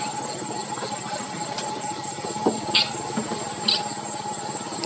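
Steady chorus of crickets and other insects: a thin high trill held over a lower, steady buzz. Two short high chirps stand out, about three and four seconds in.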